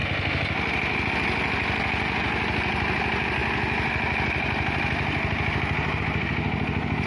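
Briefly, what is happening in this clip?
Two-wheel power tiller's single-cylinder diesel engine running steadily with a fast, even beat as it drives its cage wheels through paddy mud while tilling.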